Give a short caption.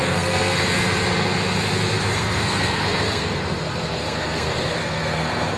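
Several small youth ATV engines running hard around a dirt track: a steady engine buzz over a rough, noisy haze.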